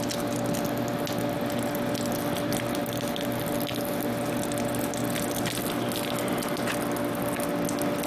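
Water dripping and trickling from a water balloon holed by an airsoft BB: many small, irregular drips, with one louder click about a second in. A steady faint hum runs underneath.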